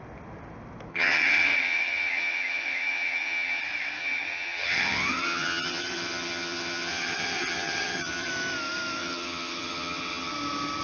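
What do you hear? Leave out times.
Brushless motors and propellers of a 135 mm FPV drone, picked up by its onboard camera.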